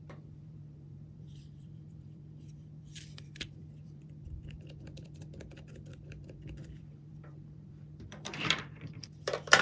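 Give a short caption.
Plastic squeeze bottles squeezed out onto trays of slime: after a quiet start, a series of short squirting, squelching bursts.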